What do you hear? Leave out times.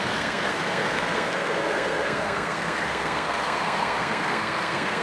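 Several Lionel O-gauge electric toy trains running laps at once: a steady rattle and rumble of wheels and motors on plastic-roadbed track laid on a wooden floor.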